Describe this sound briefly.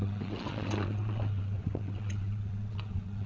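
Heavy PVC inflatable-boat fabric rustling and crinkling in several short bursts as it is lifted, unfolded and shifted on grass, over a steady low hum.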